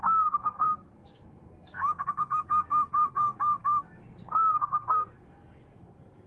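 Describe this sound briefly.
Local zebra dove (perkutut) with a small, high voice calling.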